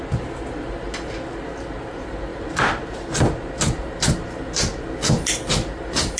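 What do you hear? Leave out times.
Kitchen knife slicing a peeled carrot on a plastic cutting board: irregular sharp knocks of the blade striking the board.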